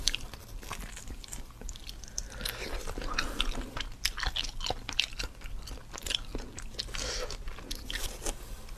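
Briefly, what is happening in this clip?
Close-miked crunching and chewing of spicy whole shrimp, shell and all, with shells crackling as they are pulled apart by hand. The crackles come thick and irregular throughout.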